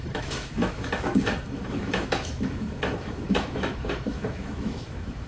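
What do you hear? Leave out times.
Hands scooping pulp and seeds out of hollowed pumpkins: irregular wet scraping and soft knocks against the thick rinds.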